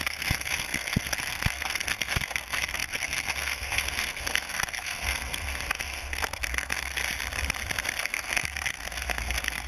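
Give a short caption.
Car driving on a wet road in heavy rain: rain strikes the car and camera as a dense hiss with many small ticks, over the low rumble of the engine and tyres.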